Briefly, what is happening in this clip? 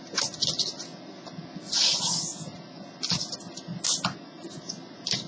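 Small screwdriver prying and tapping along the edge of an HP 6530b laptop's keyboard and casing: irregular plastic clicks and scrapes.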